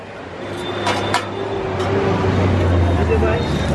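Street-stall ambience: indistinct background voices over a steady low rumble, with two sharp clinks about a second in.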